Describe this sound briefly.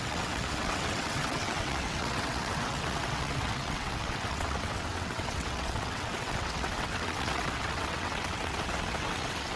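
Steady rain falling on pavement, an even hiss with a low rumble underneath.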